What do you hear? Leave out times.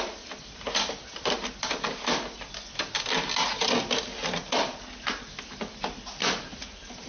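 Plastic paper cassette of an Epson Stylus Photo PX720WD printer being handled and slid into the printer.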